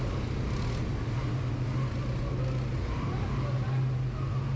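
ATV engine running steadily while riding: an even, low engine note over the broad noise of the ride.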